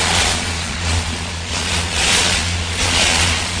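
Fingers mixing a dry seasoning rub in a small glass dish: soft, gritty rustling that comes in a few faint swells, over a steady low hum.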